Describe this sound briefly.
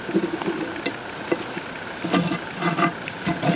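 Gloved hands handling the small rusty steel parts of a cast iron eyelet press during disassembly: scattered light metallic clicks and clinks.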